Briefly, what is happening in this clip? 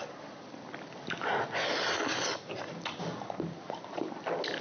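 A person eating dry instant noodles with chopsticks.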